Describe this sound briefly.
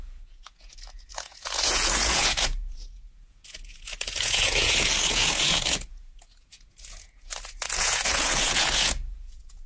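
Velcro strips being ripped apart one after another.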